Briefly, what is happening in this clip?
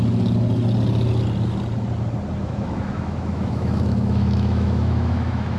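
Steady hum of road traffic.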